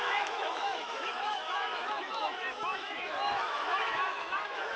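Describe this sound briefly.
Crowd of fight spectators shouting and cheering, many voices overlapping with no break, loudest in the first moment.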